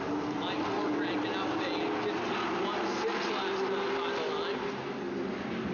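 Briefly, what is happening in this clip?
A pack of Pro Stock race cars running around a short oval track, several V8 engines together, their note rising and falling again and again as the field circles.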